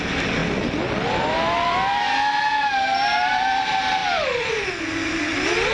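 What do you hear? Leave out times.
Mini quadcopter's four 2300 kv brushless motors and props whining, heard from the onboard camera over a steady rush of air.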